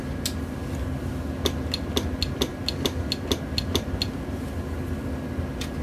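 Sharp mechanical clicks from a CB linear amplifier being keyed and switched on test: a quick run of about ten clicks, roughly four a second, then a couple of single clicks near the end, over a steady electrical hum.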